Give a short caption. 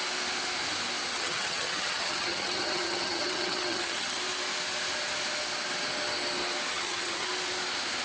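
Wet/dry shop vacuum running steadily, its hose sucking up dust and debris from a wood floor.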